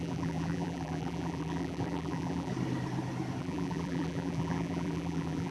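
Steady low mechanical hum with a faint hiss, like a household appliance or fan running, and one faint click near the end.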